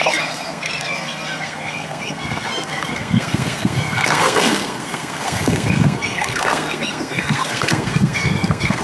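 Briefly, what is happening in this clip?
Many birds calling over each other in short, high calls, with a few sudden splashes as a hooked salmon thrashes at the river's surface.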